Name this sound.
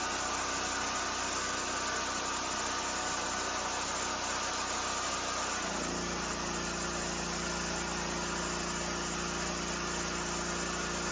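generator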